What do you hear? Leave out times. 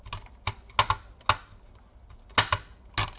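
Small, irregular clicks and taps of a precision screwdriver and gloved fingers on a laptop motherboard's screws and metal chassis as the board's screws are taken out.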